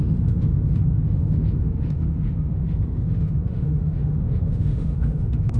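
Steady low road and engine rumble inside a moving car's cabin, starting suddenly at the cut.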